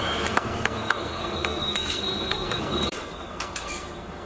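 Kitchen clatter at a griddle: scattered light clicks and knocks of metal utensils over a steady background hum. The background drops quieter about three seconds in.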